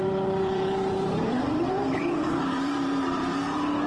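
Car engine accelerating. Its pitch rises and holds, drops at a gear change about one and a half seconds in, then climbs again and settles to a steady drone.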